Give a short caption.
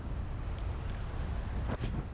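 Strong wind buffeting the microphone over the wash of choppy surf.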